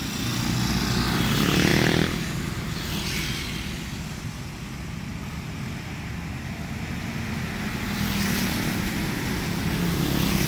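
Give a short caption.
Road traffic: several vehicles pass one after another over a steady low rumble, and their engine notes swell and fade.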